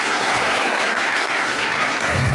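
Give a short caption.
Audience applauding steadily.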